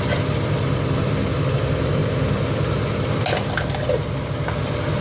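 Hot oil sizzling and bubbling in a steel frying pan, over a steady low hum. A sharp click comes about three seconds in.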